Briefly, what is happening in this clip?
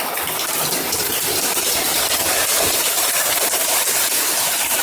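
Heavy thunderstorm rain pouring down steadily: a continuous hiss of rainfall with many sharp drop splashes close by.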